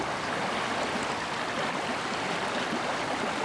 Rue Devant les Grands Moulins, Malmedy, Belgique - Warche river
And a few cars on the wet road nearby.
Tech Note : Sony PCM-D100 internal microphones, wide position.